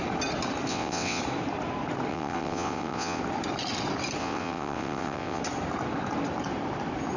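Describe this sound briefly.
Footsteps on a hard tiled floor.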